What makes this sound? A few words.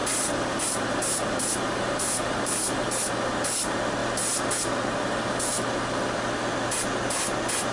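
airbrush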